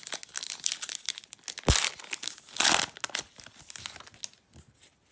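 Foil wrapper of a Panini Contenders football card pack crinkling as it is torn open by hand, with sharp rips about two seconds in and again near three seconds. After that comes fainter rustling as the cards are slid out.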